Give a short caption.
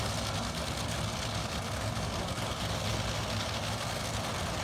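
Two Top Fuel dragsters' supercharged nitro V8 engines idling at the starting line with a steady low rumble.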